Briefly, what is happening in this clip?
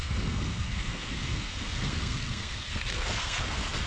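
Wind buffeting the microphone: a loud, unsteady low rumble.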